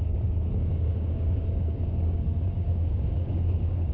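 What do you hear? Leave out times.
Onboard sound of a Spec Miata race car at speed: the Mazda Miata's four-cylinder engine running hard under a heavy low rumble of wind buffeting on the camera microphone. The engine note climbs slowly and drops back a few times as the car pulls through the gears.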